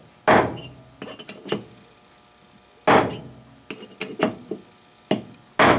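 Brass hammer striking a steel transfer punch, marking bolt-hole positions through a taper lock bushing onto a metal hub: three sharp, ringing blows about two and a half seconds apart, with lighter metal clinks between them as the punch is moved from hole to hole.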